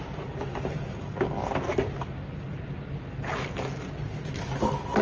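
Cardboard jigsaw puzzle box being opened and handled: light rustles and soft knocks of cardboard, then one sharp knock near the end as the box or its lid is set down on the counter.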